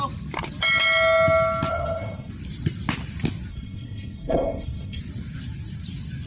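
A football strikes the metal goal frame with a loud clang that rings on for about a second and a half, the loudest sound here. Around it come sharp knocks and a heavier thump a little after halfway, balls being kicked and caught in goalkeeper practice.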